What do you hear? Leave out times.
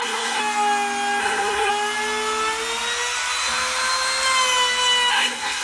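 Compact trim router running at high speed, its small bit cutting slowly into a wooden leg.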